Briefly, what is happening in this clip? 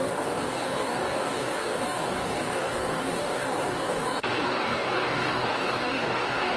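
Water-filled ultrasonic cleaning tank running.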